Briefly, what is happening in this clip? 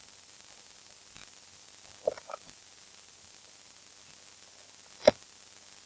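Steady hiss of an open microphone, broken by a handful of short, sharp clicks.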